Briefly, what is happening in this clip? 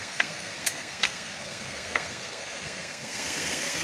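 Dry branches burning in the open: a steady rushing hiss with a handful of sharp crackles.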